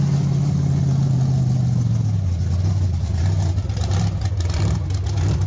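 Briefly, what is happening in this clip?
A large vehicle engine running loud and low.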